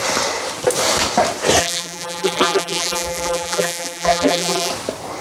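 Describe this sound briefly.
Dog panting while moving about, with a few sharp knocks as toys are dropped into a plastic bowl.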